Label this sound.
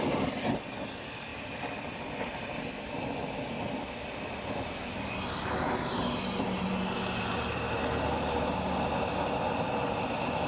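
gas torch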